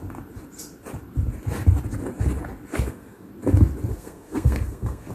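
Two Yorkshire terrier puppies play-fighting on a fabric cover: irregular soft thumps and scuffling as they wrestle and paw at each other.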